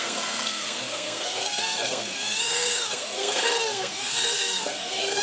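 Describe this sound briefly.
Estes Proto X nano quadcopter's four tiny coreless motors and propellers whining while it sits on the bench.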